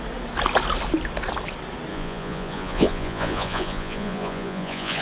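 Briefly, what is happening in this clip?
Water splashing in the shallows of a creek in several short bursts as a hooked rainbow trout thrashes at the bank and a hand grabs at it in the water.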